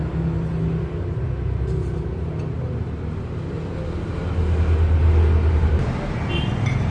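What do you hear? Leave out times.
Street traffic and a nearby engine running.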